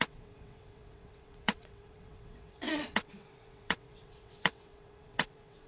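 Six sharp clicks, the first two far apart and the last four evenly spaced about three quarters of a second apart, over a faint steady hum, with a brief rustle about three seconds in.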